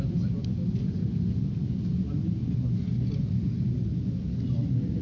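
Steady low rumbling background noise with a few faint, short clicks.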